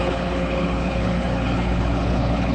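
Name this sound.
excavator engine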